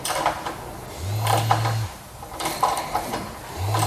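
Two short runs of a small electric motor, each about a second long, a low steady hum that starts and stops abruptly, with light clicks and rattles of metal parts between the runs.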